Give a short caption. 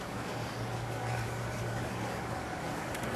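Steady whirring hum of production printers running.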